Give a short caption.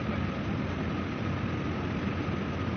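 Cabin noise of a small single-engine turboprop plane in cruise: a loud, steady drone of engine and propeller with a constant high whine above it, heard from inside the passenger cabin.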